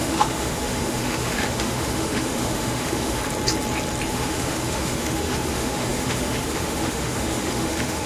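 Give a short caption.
Sukiyaki broth simmering in a pan on a portable gas burner: a quiet, steady bubbling hiss.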